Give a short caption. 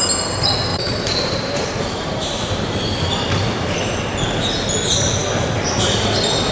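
Basketball play on an indoor court: many short, high sneaker squeaks on the floor and the thud of the ball bouncing, over the steady noise of the hall.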